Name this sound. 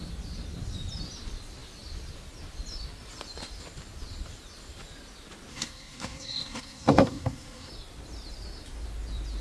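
saw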